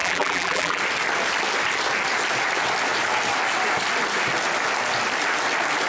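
Applause: many people clapping together in a dense, steady patter.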